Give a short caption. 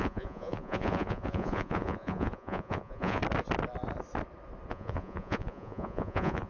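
Wind buffeting the camera microphone in irregular gusts from the motion of an open golf cart, with a man's voice heard now and then through it.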